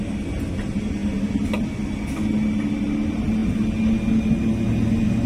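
Indian Railways MEMU electric multiple-unit train running past at close range, with a steady electric hum and rumble of wheels on rail. The hum grows louder over the last few seconds as the louvred motor coach goes by, and a couple of sharp clicks sound about one and a half seconds in.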